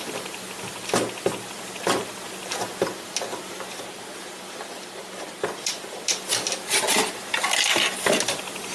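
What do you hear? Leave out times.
Plastic speedometer cluster being taken apart by hand: scattered sharp clicks, taps and light rattles as bulb sockets are twisted out of its back and a screwdriver works its screws.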